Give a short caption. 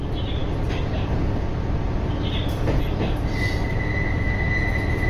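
KiHa 121 diesel railcar heard from inside the cab, a steady running rumble with scattered clacks from the wheels, as it slows into a station.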